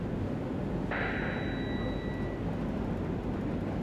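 A single high ding about half a second in, ringing out and fading over about a second and a half, over a steady low hum.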